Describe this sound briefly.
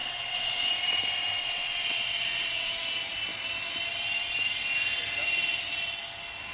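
Small radio-controlled helicopter flying, its motor and rotor giving a steady high-pitched whine that drifts slightly up and down in pitch.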